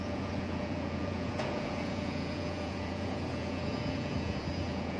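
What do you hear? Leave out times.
Mobile crane's engine running steadily while it lifts a steel truss.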